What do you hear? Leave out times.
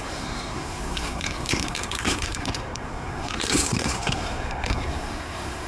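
Handling noise of fishing gear and movement on a boat deck: scattered sharp clicks and light knocks.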